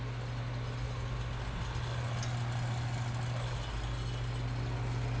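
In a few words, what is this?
heat pump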